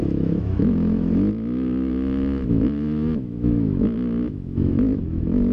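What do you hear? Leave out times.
Dirt bike engine under way on a rough trail, its pitch rising and falling over and over as the throttle opens and closes.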